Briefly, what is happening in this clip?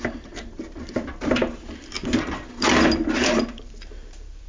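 Hand work on water-manifold plumbing fittings: a series of clicks, knocks and scraping as parts are handled and fitted.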